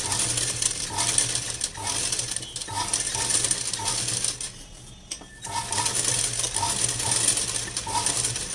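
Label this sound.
sewing machine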